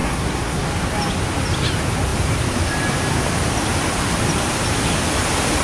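Steady outdoor background hiss, with a few faint, short high chirps about one and a half seconds in.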